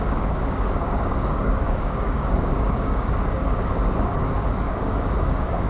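Steady background noise, an even hiss with a low rumble underneath, with no distinct events.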